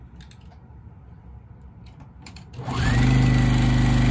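Juki sewing machine stitching a seam: about three seconds in the motor winds up with a rising whine, then runs fast and steady for about a second and a half and stops.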